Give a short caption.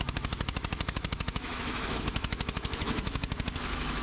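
Tractor diesel engine pulling hard.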